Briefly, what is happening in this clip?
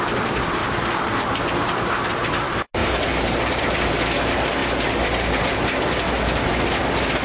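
Soil screening machine running: trommel drum turning, with soil and root debris pouring onto and riding along conveyor belts in a steady, dense rushing noise.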